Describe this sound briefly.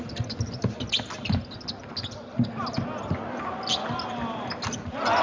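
Basketball being dribbled on a hardwood court, with sneakers squeaking, over crowd noise in the arena.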